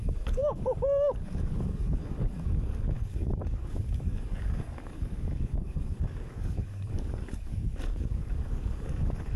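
Wind buffeting the camera microphone and a mountain bike's tyres rolling fast over packed dirt, with the bike rattling over the bumps. About half a second in, a short wavering pitched tone sounds briefly.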